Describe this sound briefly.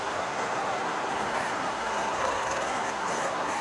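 Steady outdoor rushing noise at the riverbank, like wind or moving water.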